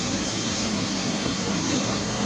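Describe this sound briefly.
Steady machine noise: a low hum that wavers and shifts in pitch, over a constant hiss.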